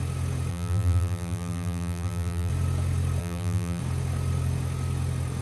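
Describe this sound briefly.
The freshly installed 5.3-litre V8 of a 2006 Chevrolet Silverado idling steadily, kept running so the transmission fluid level can be checked and topped up.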